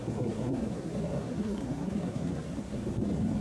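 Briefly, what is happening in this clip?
Thunder rumbling in one long, low roll from an approaching thunderstorm.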